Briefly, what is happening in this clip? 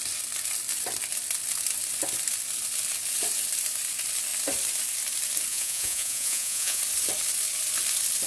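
Leftover rice and egg sizzling in a frying pan as a wooden spatula stirs and turns it.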